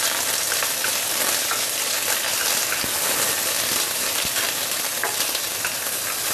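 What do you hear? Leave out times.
Mixed vegetables sizzling in hot oil in a wok, stirred and scraped with a wooden spatula, with scattered clicks.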